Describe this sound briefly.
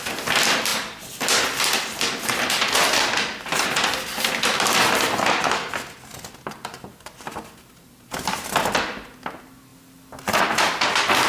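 Paper instruction leaflet rustling and crinkling as it is unfolded and handled, with scattered sharp clicks from small parts being handled.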